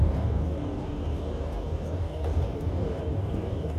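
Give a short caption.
Outdoor ambience.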